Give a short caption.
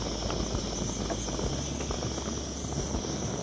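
MSR International camp stove burning under a kettle of water: a steady hiss from the burner. A few faint clicks come from the small plastic parts of a portable espresso maker being handled.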